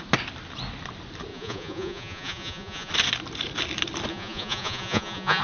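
A dog gnawing dried corn cobs and their papery husks, a run of dry crackles and crunches, with birds calling in the background and a few clearer calls near the end.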